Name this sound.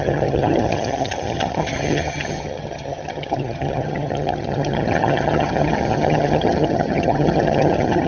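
scuba bubbles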